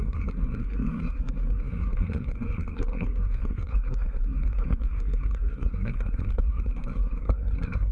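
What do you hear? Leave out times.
Steady riding noise from a mountain bike on a rough gravel and dirt track: a heavy low wind rumble with constant fine rattling and crackling, heard through a bike-mounted action camera.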